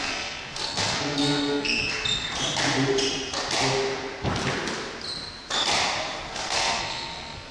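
Squash rally: the ball cracks off rackets and the court walls every second or so, with rubber-soled shoes squeaking in short high chirps on the wooden floor.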